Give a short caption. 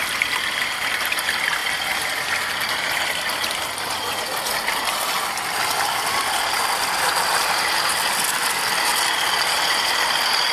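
Model train running on garden railway track: rapid clicking of its wheels over the rails with the whine of its motor and gears.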